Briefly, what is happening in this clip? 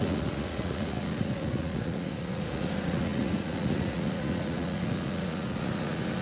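Motorised bangka outrigger boat's engine running steadily at cruising speed, with water and wind rushing past the hull.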